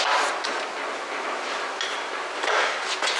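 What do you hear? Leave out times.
Rummaging in a car trunk: scattered clicks and knocks with a brief rustling swish as the spare-tire cover, a strap and a cloth cover are handled.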